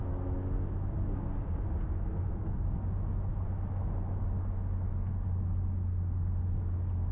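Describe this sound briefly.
Catless, tuned Audi S3's turbocharged four-cylinder accelerating, heard from inside the cabin.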